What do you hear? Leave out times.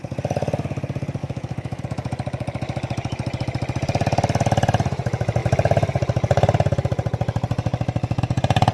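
Small step-through motorcycle engine running under load as it tows a wooden cart through mud, its revs swelling and easing several times with the throttle.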